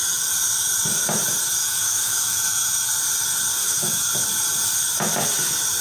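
Steady background hiss with a few soft taps and rustles as a fish fillet is pressed and turned in flour on a plastic sheet. The sound cuts off abruptly near the end.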